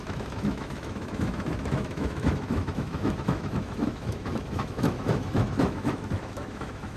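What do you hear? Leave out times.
Jaw crusher running and crushing rock: a continuous heavy rumble with dense, irregular cracking and crunching of stone, swelling louder at times.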